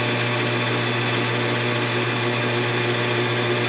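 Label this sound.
lathe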